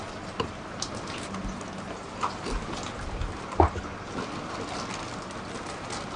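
Water splashing and dripping around a plastic bag with a caught fish inside as it is dipped into aquarium water: a steady rush of water with scattered drips and plops, the loudest about three and a half seconds in.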